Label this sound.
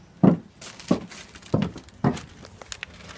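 footsteps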